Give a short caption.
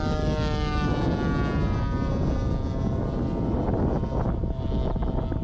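Engine and propeller of a radio-controlled model airplane flying overhead.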